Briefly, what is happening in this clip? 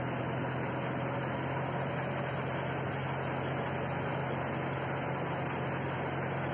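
Mini combine harvester running steadily while cutting paddy: a continuous engine drone with the harvesting machinery working, loud and even throughout.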